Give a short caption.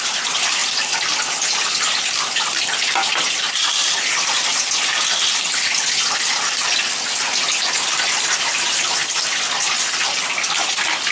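Tap water running steadily from a flexible hose into the open belly of a gutted fish as it is rinsed, with fingers rubbing inside the cavity.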